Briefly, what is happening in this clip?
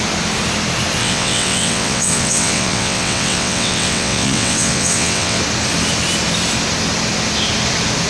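Steady outdoor background noise with a low hum, and a few faint, short high chirps scattered through it.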